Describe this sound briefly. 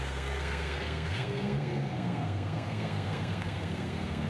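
Ferrari sports car engines running at low speed as the cars crawl past one after another, a steady deep rumble. The engine pitch rises briefly a few times.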